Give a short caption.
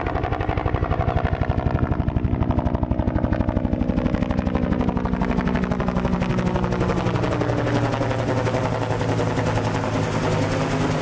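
Bell UH-1 Iroquois (Huey) helicopter running loud, its two-bladed rotor giving a rapid, rhythmic chop over the turbine.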